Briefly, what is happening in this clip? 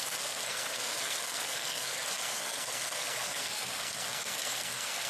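Mushrooms, potatoes and corn sizzling as they fry in a pan: a steady hiss with fine crackles.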